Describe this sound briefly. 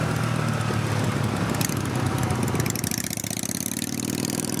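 Motorcycle engine running as it rides through traffic, its note rising and falling several times with the throttle, over steady wind and road noise.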